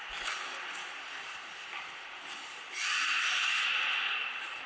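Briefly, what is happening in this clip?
Audience applause after a figure-skating programme.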